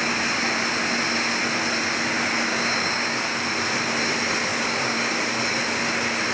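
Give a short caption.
Steady, loud machinery din of a glass-bottle juice filling and capping line, with several steady whining tones over it.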